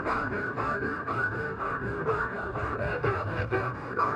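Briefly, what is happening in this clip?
Strip of sandpaper pulled quickly back and forth around a wooden knife handle, shoeshine style.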